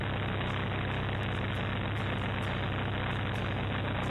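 ASP 61FS four-stroke glow engine on an RC plane running steadily with its propeller spinning, heard close up from a camera on the cowl.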